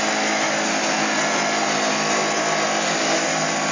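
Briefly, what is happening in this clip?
Garden pulling tractor's engine running at full throttle under load as it drags a weight-transfer sled down the track.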